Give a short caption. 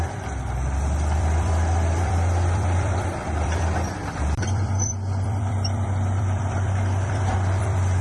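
Diesel engine of heavy earthmoving machinery running loudly.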